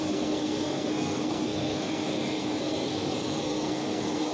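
Jet aircraft engine noise: a steady, even rush with a constant hum running through it.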